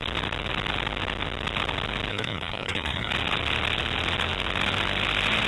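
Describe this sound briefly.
Dirt bike engine heard from an onboard camera, revving up and falling back again and again as the rider works the throttle around a motocross track, under a constant rush of wind noise.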